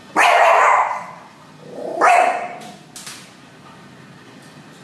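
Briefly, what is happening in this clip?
Small dog barking at hens.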